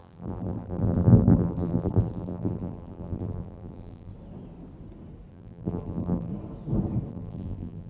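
Thunder rumbling in two rolls, the first and loudest about a second in, another about six seconds in, over steady rain.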